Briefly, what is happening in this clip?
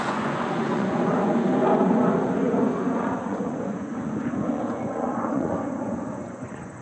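F-35 Lightning II fighter's Pratt & Whitney F135 turbofan jet engine making a pass.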